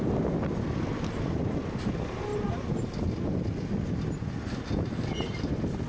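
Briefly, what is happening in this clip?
Steady rumble of wind on the microphone mixed with street traffic, heard while riding along a city street.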